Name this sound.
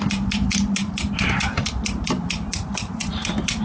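clicking mechanism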